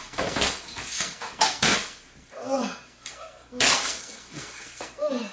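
An inflatable exercise ball slams into a man, and he crashes to a hard kitchen floor: a quick run of loud thumps and slaps in the first two seconds and another thud about four seconds in. Between them come short pained groans that fall in pitch, from the hurt man lying on the floor.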